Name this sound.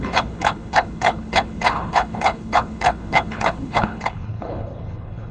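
clicking mechanism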